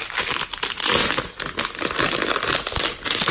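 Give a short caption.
Hands handling small plastic cups and sprinkling glitter onto slime in a glass tray: scattered clicks, taps and rustles.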